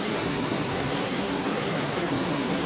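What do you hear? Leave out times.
A waterfall rushing steadily, an even wash of water noise with no breaks or changes.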